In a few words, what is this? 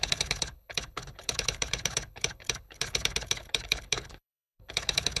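clicking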